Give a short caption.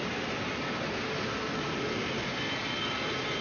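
Jet engines of a taxiing Boeing 777 (GE90 turbofans).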